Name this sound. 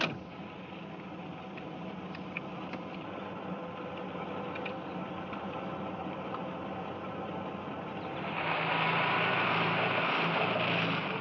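car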